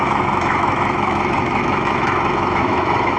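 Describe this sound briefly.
Concrete mixer running steadily, its engine and rotating drum making a constant loud hum and rumble as concrete slides down the discharge chute.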